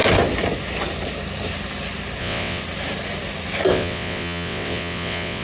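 Cubed raw beef steak sizzling in butter and onions in a skillet, a steady hiss. A wooden spatula knocks and scrapes against the pan a couple of times at the start and once about three and a half seconds in.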